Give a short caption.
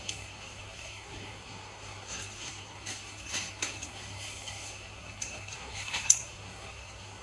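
Kitchen utensils clinking and knocking against a pan and dishes in a few short, separate strikes.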